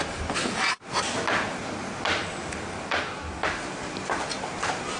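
Sharp knocks and taps on a hard work surface from hand work on youtiao dough, about one a second and unevenly spaced.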